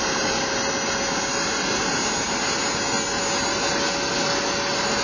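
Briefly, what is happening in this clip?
Model jet turbine engine of a radio-controlled aircraft running loud.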